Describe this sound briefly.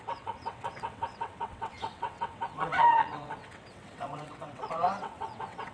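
Animal calls.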